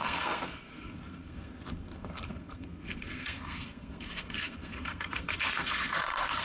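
Glossy magazine pages rustling and rubbing under the fingers, with a sharp tick about three and a half seconds in. A louder rustle of a page being lifted and turned comes near the end.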